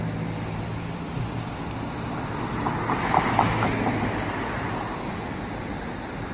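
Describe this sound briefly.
Road traffic on a wide street.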